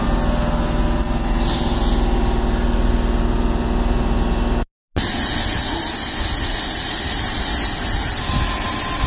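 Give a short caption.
Sydney Trains electric suburban train at a station platform: a low rumble.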